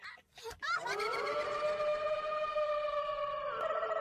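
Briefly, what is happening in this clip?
A person's long, wailing cry held on one pitch, siren-like.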